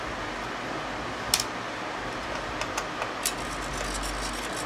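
Small hand-tool and parts-handling clicks from a precision screwdriver and small camcorder lens parts: a few sharp clicks about a second and a half and three seconds in, then a run of light ticks, over a faint steady hiss.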